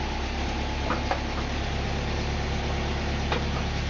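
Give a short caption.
UAZ-3153's UMZ-417 four-cylinder petrol engine idling steadily while it warms up after a cold start.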